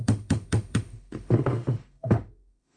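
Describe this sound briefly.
Brass hammer tapping a screwdriver wedged under the stuck bezel of a cast-iron overarm support's oil sight gauge, driving it loose.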